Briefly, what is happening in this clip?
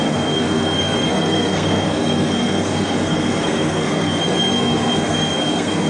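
Paper-making machine plant running: a loud, steady industrial drone from the machinery and its pumps, with a constant high whine over it and no change in pace.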